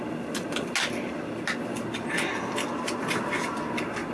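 Small cardboard mascara box being opened by hand: a sharp click about a second in, another a little later, then light scraping and rustling of the paper packaging.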